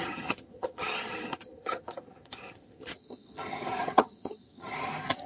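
Snap-off utility knife cutting laminated cardstock along a metal ruler: several scratchy cutting strokes with a few sharp clicks between them.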